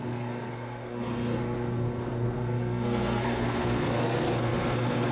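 1950 Stenner chain mortiser running with a steady motor hum. About three seconds in, the mortising chain is lowered into the wood and starts cutting, and the sound turns louder and harsher.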